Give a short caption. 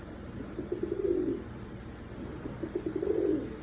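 Domestic pigeon cooing.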